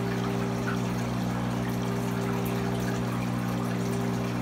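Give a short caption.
Reef aquarium running: a steady trickle and pour of circulating water, with a steady low hum underneath.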